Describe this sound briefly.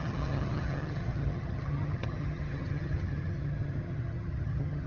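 Road traffic passing close by on a busy road: a steady rumble of trucks and cars.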